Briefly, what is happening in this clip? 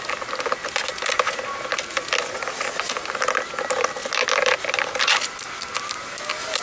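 Small wooden frame pieces tap and click as they are handled and fitted together, and a sanding block rubs on the wood.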